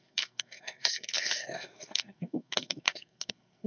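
Small plastic bags of diamond-painting drills rustling and clicking in a clear plastic compartment case as fingers sort through them: a run of sharp little clicks with a denser crinkle about a second in. A short murmur of voice near the end.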